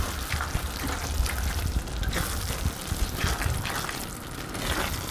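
Risotto simmering faintly in an enamelled cast-iron pan while a spatula stirs through the rice, with a few soft ticks.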